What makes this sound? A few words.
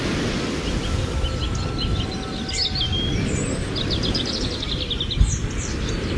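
birds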